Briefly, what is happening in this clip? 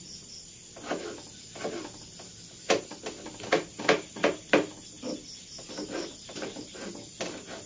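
Kitchen knife slicing a tomato on a plastic cutting board: irregular taps of the blade striking the board, some in quick runs. A steady high chirring of crickets runs underneath.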